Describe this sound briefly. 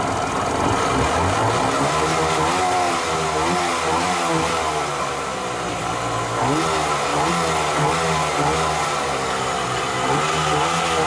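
Mercury outboard engine running with its cowling off, its revs rising and falling in several long swells as the Keihin carburettor is being adjusted.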